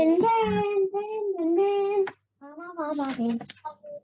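A child's voice singing in long held notes, in two phrases with a short break a little past halfway.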